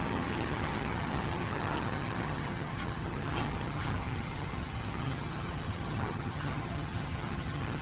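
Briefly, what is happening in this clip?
Street traffic on wet asphalt.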